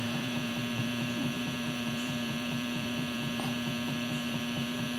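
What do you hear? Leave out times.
Steady electrical hum from a battery charger driving DC current through an HHO electrolysis cell, running at its amperage limit.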